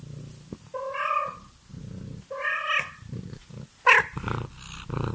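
A domestic cat purring, with two drawn-out meows about a second and a half apart and a shorter, sharper call a little after four seconds in.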